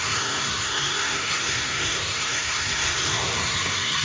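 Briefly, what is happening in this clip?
Steady hiss with light scraping and rubbing as a knife works over a steel food counter.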